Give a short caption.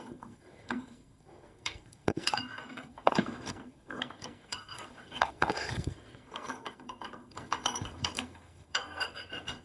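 Steel clamp studs, nuts and a clamp bar being handled and fitted on a lathe faceplate: scattered metallic clinks and knocks, in several clusters of quick rattling clicks with quieter gaps between.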